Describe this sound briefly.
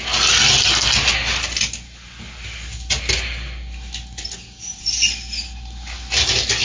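A small fingerboard clattering and rolling on a ceramic sink: many sharp clicks and taps as the board lands and flips, between stretches of wheels and deck scraping over the glazed surface.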